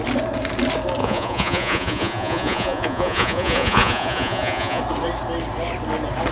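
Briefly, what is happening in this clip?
Cardboard card box handled and its flap pried open: scattered taps, clicks and scrapes of cardboard under the fingers.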